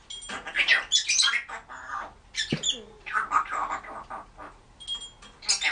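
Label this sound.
parrot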